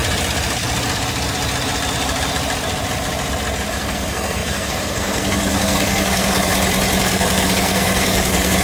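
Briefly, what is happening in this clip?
2016 Chevy Tahoe's 5.3-litre V8 idling steadily, just restarted after a thermostat and coolant temperature sensor replacement to circulate the coolant and check for leaks.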